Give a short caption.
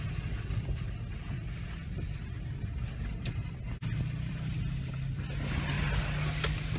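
Toyota Prado driving along a wet dirt track, heard from inside the cabin: a steady engine drone with tyre and road rumble.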